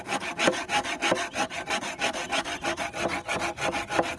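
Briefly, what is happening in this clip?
Folding hand saw cutting back and forth through a dry, dead branch in a steady run of rasping strokes.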